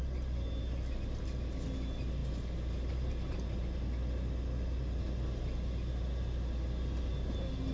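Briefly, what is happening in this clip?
Bulldozer's diesel engine running steadily, heard from inside the cab as a deep, unbroken drone.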